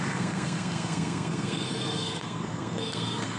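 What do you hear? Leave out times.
Outdoor street ambience.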